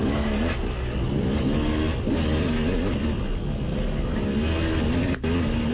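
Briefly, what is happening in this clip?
KTM 200 XC-W's two-stroke single-cylinder engine revving up and down again and again under hard throttle changes.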